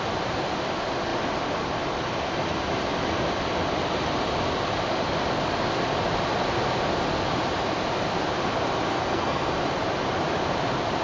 Very large waves crashing in after sunset. Telinga stereo parabolic mic with Tascam DR-680mkII recorder.
15 August 2015, 20:30